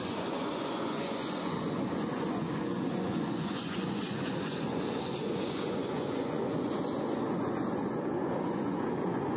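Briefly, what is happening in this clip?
Jet engines of a pair of KAI T-50B jets, heard from across the airfield as they run down the runway for takeoff: a steady rushing noise.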